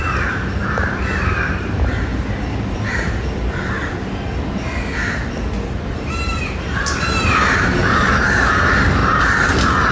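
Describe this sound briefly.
Birds calling.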